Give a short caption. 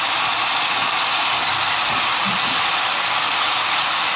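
Hot oil sizzling steadily in a frying pan as a lump of instant rawon spice paste fries in it.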